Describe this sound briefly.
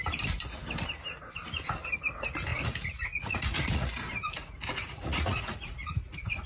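Meat-bird chicks peeping, many short high chirps, over rustling in wood shavings and scattered knocks.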